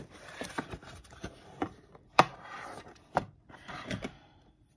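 Cardboard mailer box being opened by hand: a run of sharp taps and clicks from the lid and flaps, the loudest snap about two and a half seconds in, with rustling of the packaging between them.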